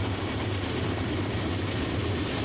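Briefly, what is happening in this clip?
Diesel freight locomotives and their trains passing close by: a steady engine drone under the clatter and rumble of wheels on the rails.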